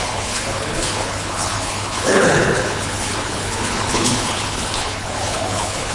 hospital hallway waiting room
Field recording in the waiting room in a hospital hallway.
waiting, ambiance, ambience, field-recording, people, chatter, waiting-room, hospital, hallway, voices, room